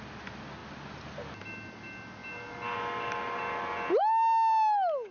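K5LA air horn on a Coaster commuter train's leading cab car sounding for a grade crossing. A steady chord comes in about two and a half seconds in, then one very loud blast swells up, holds for about a second and drops away, over a low rumble.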